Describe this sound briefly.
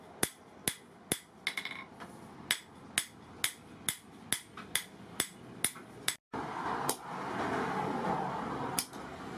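Hand hammer striking a steel sword blade, cut from a motorcycle brake rotor disc, on a small iron anvil.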